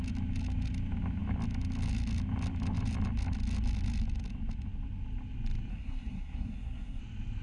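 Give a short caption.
Side-by-side UTV driving along a rough dirt trail: its engine runs with a heavy low rumble throughout, over scattered knocks and rattles from the machine going over the rocky ground.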